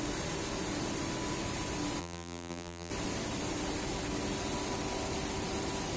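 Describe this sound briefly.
Steady drone of running cotton-mill machinery, LMW comber and lap former, a low hum with a few steady whining tones on top.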